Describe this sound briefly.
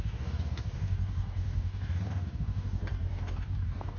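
Polaris RZR side-by-side engine running at low revs while crawling up a rocky hill, a steady low throb that swells a few times with throttle. A few sharp knocks of rock under the tyres.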